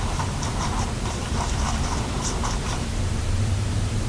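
A small applicator stirring and scraping eyebrow dye in a plastic case: a run of faint, short scratches and ticks that stops about three seconds in.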